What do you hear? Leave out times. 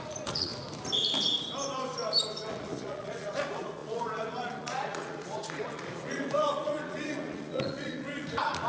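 Basketball game sounds echoing in a gym: a ball bouncing on the court and players' footfalls, under steady talking and calling from players and spectators.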